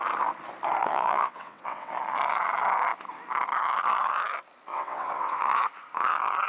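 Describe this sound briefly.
American Pit Bull Terrier puppy, about two and a half months old, growling while tugging on a rope toy, in a long run of short growls broken by brief pauses.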